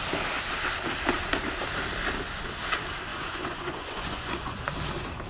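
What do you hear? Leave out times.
Wind blowing over the microphone: a steady low rumble under an even hiss, with a few faint scattered clicks.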